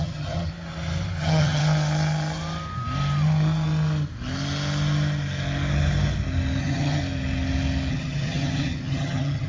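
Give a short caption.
Diesel engine of a lifted mega truck on huge paddle-lug tires revving hard under load in deep mud. Its pitch holds at a few steady levels with brief breaks where the throttle drops. Mud and water spray from the tires underneath.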